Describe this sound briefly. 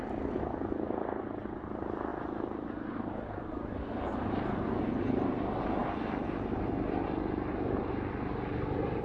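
Douglas DC-3's twin radial piston engines and propellers droning steadily as the airliner approaches head-on with its gear down.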